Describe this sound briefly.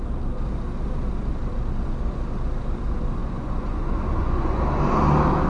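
Low, steady road-traffic and engine rumble heard from inside a car's cabin while it waits in traffic.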